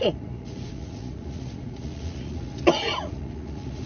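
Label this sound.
cough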